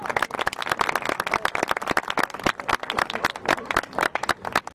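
Applause: many people clapping at once, an irregular run of sharp claps that cuts off suddenly about four and a half seconds in.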